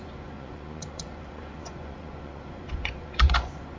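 Light clicks of a computer mouse and keyboard, many in quick pairs, with a louder cluster and a dull thump near the end.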